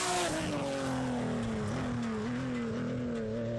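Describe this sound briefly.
Rally BMW M3 engine at full throttle.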